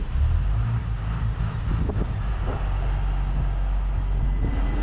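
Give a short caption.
Vehicle engine running while driving, a steady low rumble that rises and falls in level several times.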